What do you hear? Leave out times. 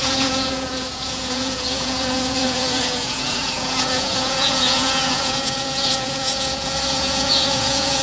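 A bee buzzing as it flies in the throat of a large white flower: a steady hum that wavers a little in pitch and loudness.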